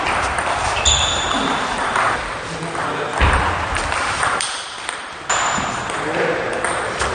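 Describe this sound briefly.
Table tennis rally: the ball clicking off the bats and the table in an irregular run of sharp hits, some with a brief high ring.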